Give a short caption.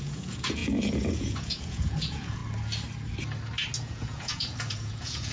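Rice-coated chicken feet frying in hot oil in a wok: sizzling and spitting.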